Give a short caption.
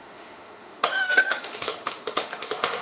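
A cat coin-bank toy's small motor whirs as its toy cat pops out of the cardboard box.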